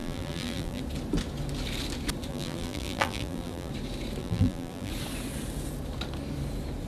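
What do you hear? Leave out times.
Hands handling a spool of jute twine on a wooden desk: scattered light taps, clicks and rustles over a steady low background noise.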